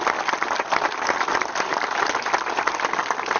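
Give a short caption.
A crowd applauding, many people clapping steadily without a break.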